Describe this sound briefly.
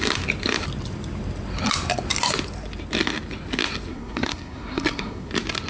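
Tanghulu (green grapes in a hard, glassy sugar coating) being bitten and chewed: the candy shell cracks and crunches in quick, irregular crackles.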